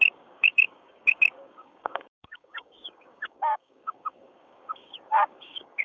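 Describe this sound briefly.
Female common quail giving its 'kirak' call.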